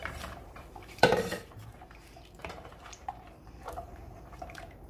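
Plastic ladle stirring curry in a steel pot, knocking against the pot: one loud clack about a second in, then lighter scattered taps.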